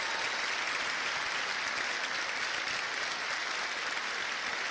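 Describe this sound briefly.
Audience applause in a large hall, sustained and loud.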